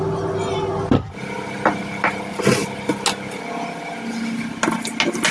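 A ceiling fan motor with a newly fitted bearing spun by hand, turning freely with a faint steady whir for about a second and a half. Then come several scattered clicks and knocks as the parts are handled.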